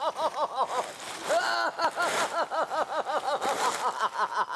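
High-pitched cackling laughter: a fast run of short syllables, each rising and falling in pitch, with a longer drawn-out one about one and a half seconds in.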